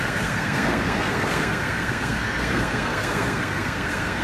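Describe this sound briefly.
Large sheet-printing machine running: a steady mechanical rumble and hiss, with a few faint clicks now and then.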